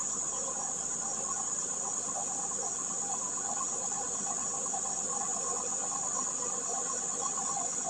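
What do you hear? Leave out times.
Steady, high-pitched, unbroken drone of forest insects.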